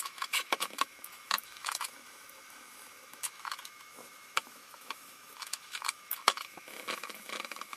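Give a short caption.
Parts from a Dayton 2 hp electric motor being washed by hand in a parts-washer sink: frequent clinks and knocks of the metal housing and end cover against the basin, with wet scrubbing, over a faint steady whine.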